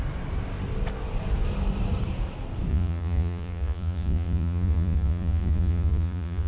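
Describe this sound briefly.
Road traffic on a town street.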